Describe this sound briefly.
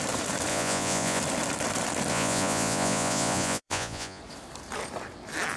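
Simulated heavy rain: water spray pelting ripstop canvas in a loud, steady hiss.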